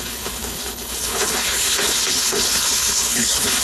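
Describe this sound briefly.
Pancake batter with ham frying in a skillet, a faint sizzle.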